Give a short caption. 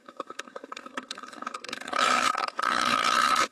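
Kinetic sand being cut and scraped with a thin metal blade inside a glass, with the audio played in reverse: three long gritty scraping stretches with sharp taps and clicks of metal on glass between them.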